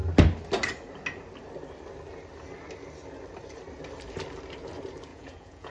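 A few sharp clinks of a metal utensil against a cooking pot about half a second to half a second in, then a low steady hiss with scattered small clicks.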